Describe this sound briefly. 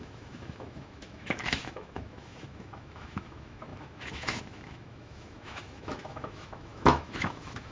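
Paper pages of a thin instruction booklet being turned one after another: irregular crisp rustles and flicks, a few of them louder than the rest.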